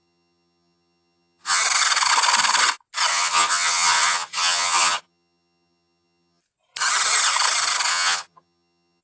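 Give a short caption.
Small electric geared motor of a toy tractor running in short bursts, a harsh grinding buzz, about a dozen times, each one starting and cutting off abruptly, while it strains to pull two soil-loaded trolleys.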